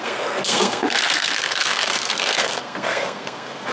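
Crinkling of thin plastic bags around model-kit sprues as plastic runners are handled, loudest through the first few seconds and then tailing off.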